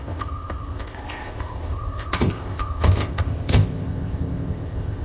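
A dog whining in short, wavering, high-pitched cries over the steady rumble of a moving bus. There are a few sharp clanks in the second half.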